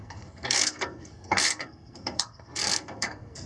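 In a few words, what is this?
ratchet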